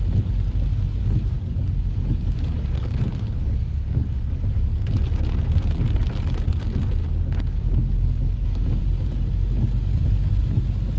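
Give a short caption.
Heavy rain pelting the glass and body of a moving vehicle.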